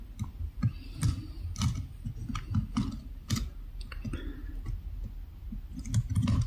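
Small screwdriver tightening a terminal screw on a plastic 5-pin socket, giving scattered faint clicks and ticks of metal on metal and plastic, followed near the end by a run of soft handling knocks.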